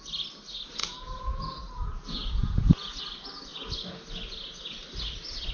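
Small birds chirping repeatedly, with a low thump about two and a half seconds in.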